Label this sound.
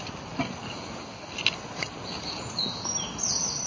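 bird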